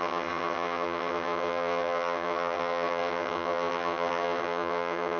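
An H1 Unlimited hydroplane's turbine engine running: a steady whine over a constant rushing noise.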